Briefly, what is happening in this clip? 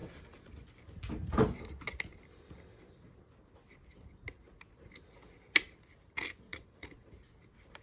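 Handling noises as a battery mini chainsaw is turned over in its cardboard box: rustling of packaging and sleeve with scattered light plastic clicks and knocks.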